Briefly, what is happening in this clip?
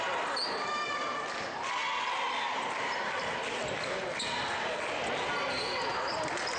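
Basketball bouncing on a hardwood gym court, with people's voices echoing through the large gym.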